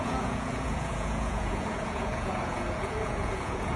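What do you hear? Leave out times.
Lorry engine running at low revs as it wades slowly through deep flood water, with a steady low rumble and the wash of water.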